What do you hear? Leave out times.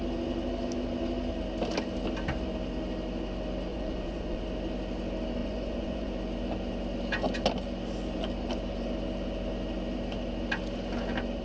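Vehicle engine running steadily.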